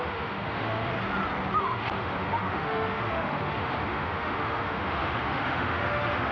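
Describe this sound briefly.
Steady outdoor background noise, an even wash with no clear single source.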